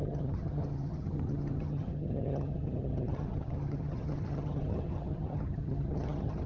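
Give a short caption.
Wind buffeting the camera microphone on a motorcycle riding at road speed, over the steady running of a 2021 Indian Chief Bobber's V-twin engine.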